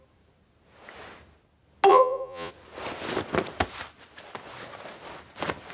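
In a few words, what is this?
notification chime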